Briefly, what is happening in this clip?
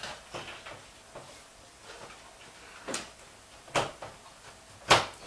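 Scattered sharp clicks and knocks as an LED replacement tube is twisted and seated into the lampholders of a ceiling fluorescent fitting.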